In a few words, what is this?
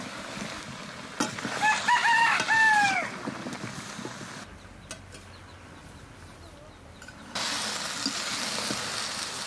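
rooster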